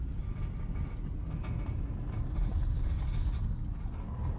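Steady low road rumble inside a Ford van's cab as it drives along a dirt road, with tyre and road noise and a few faint clicks and rattles.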